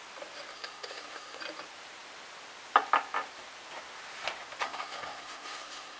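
Small clicks and knocks from handling a model flame-eater engine's brass spirit burner and a plastic fuel bottle: a faint squeak early, three sharp clicks about two and a half seconds in, then a scatter of lighter clicks.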